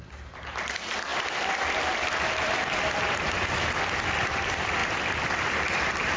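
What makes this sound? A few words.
applause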